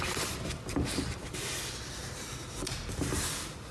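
A sheet of A4 paper being handled and folded on a wooden table: soft rustling and sliding with a few light taps, the sharpest about two and a half seconds in.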